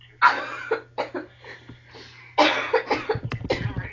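A person coughing in several bursts: one about half a second in, a shorter one at about a second, and a longer run of coughs from near the end of the third second.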